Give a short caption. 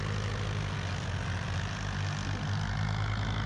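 Farm tractor diesel engines running steadily under load while dragging levelling blades through dirt, with slight rises and falls in engine pitch.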